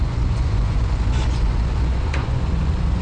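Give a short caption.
Sport-fishing boat's engine running, a loud steady low rumble.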